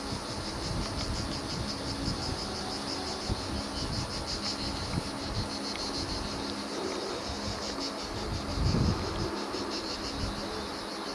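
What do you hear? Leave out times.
Insects buzzing steadily in a rapid pulsing drone.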